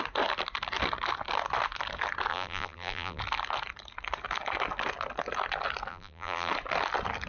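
Plastic ice cream bar wrapper crinkling and crackling as it is handled and peeled open, with a brief lull about five and a half seconds in.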